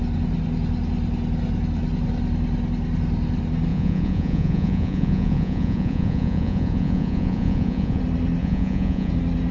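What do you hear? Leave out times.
Mercedes 450 SL 4.5-litre V8 engine cold-started: a brief crank.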